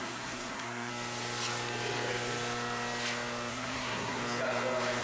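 Steady electrical hum made of several fixed tones, with faint voices about four and a half seconds in.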